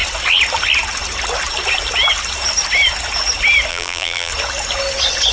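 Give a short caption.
Birds chirping and calling in short, scattered bursts over a faint steady hiss and low hum.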